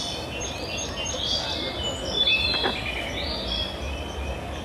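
Recorded birdsong played over the show's loudspeakers: a run of short, high chirps and little trills.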